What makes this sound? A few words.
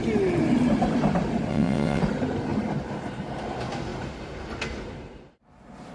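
train horn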